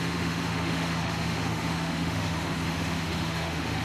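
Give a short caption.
Heavy-equipment engine running steadily under load, with a constant low hum of engine tones.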